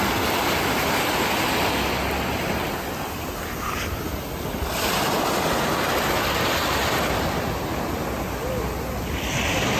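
Small sea waves washing up onto a sandy, pebbly beach and drawing back, the wash swelling and fading about three times.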